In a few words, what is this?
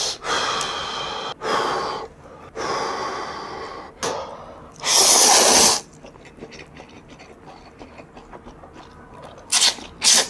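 slurping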